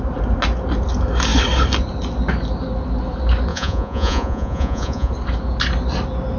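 A man chewing and biting into a king prawn, with wet squishing mouth sounds and scattered short smacks and clicks. A faint steady hum lies underneath.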